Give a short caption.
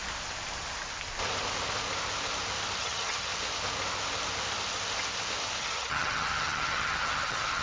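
Thin waterfall spilling down a rock face and splashing into a shallow pool.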